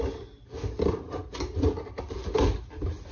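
Scissors scraping and cutting through the packing tape and cardboard of a box, with cardboard flaps rubbing, in uneven strokes and a sharp knock about two and a half seconds in.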